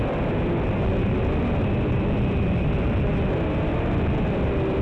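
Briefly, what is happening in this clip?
LKTR 120 FPV racing quadcopter's brushless motors and propellers whining.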